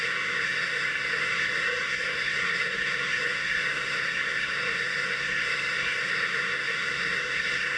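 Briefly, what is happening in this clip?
Fairchild J44 turbojet engine running.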